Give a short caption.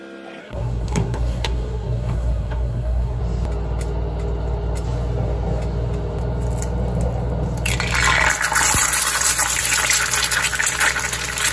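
An egg frying in a preheated IKEA Sensuell stainless steel pan.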